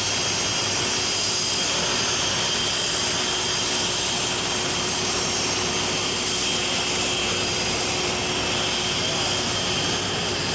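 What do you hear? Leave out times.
Cessna Citation II business jet taxiing, its twin Pratt & Whitney JT15D turbofans giving a steady high whine over a rushing exhaust noise.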